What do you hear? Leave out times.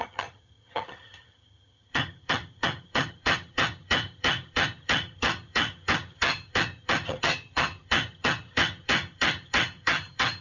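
Hammer peening over the cut-short end of a nail used as a rivet through an axe haft, mushrooming it so it holds. A few lighter taps come first.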